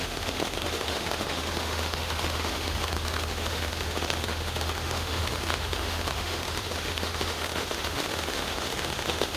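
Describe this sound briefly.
Steady rain falling and pattering on surfaces, with a low steady hum underneath.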